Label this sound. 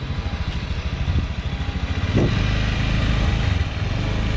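motorbike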